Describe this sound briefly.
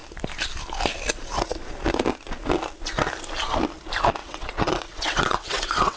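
Ice chunks being bitten and chewed, close to the microphone: a dense run of sharp, crackly crunches that goes on without a break.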